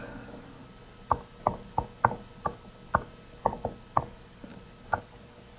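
About ten light, sharp taps at an irregular pace of two or three a second while a subtraction is keyed into a TI-89 graphing calculator, the last one alone near the end.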